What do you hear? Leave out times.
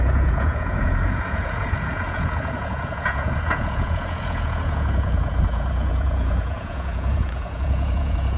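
Engine of an old tractor with a backhoe attachment running as it drives away.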